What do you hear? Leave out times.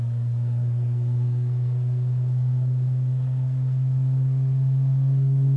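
Loudspeaker fed by a function generator playing a steady low sine tone that glides slowly upward in pitch and grows louder, as the drive frequency is raised to set a soap film vibrating in its normal modes.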